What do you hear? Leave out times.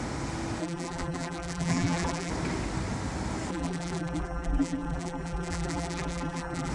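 Komatsu PC78UU-6 mini excavator running steadily while its boom, arm and bucket are worked.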